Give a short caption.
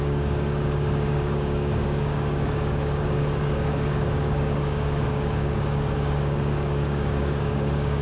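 Cessna 172's piston engine and propeller droning steadily in flight, at an unchanging power setting.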